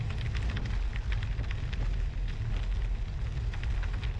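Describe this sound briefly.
Steady wind noise on a moving bicycle's front-mounted action-camera microphone, the loudest part a low rumble, over a continuous fine crackle of studded winter tyres rolling on snow and ice.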